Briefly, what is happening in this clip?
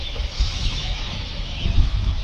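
Wind rushing over the microphone of a rider on a Honda SP motorcycle, with the bike running underneath.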